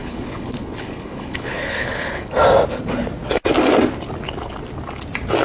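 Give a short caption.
Close-miked eating of sweet potato glass noodles in hot and sour soup: several loud wet slurps as noodles are sucked up.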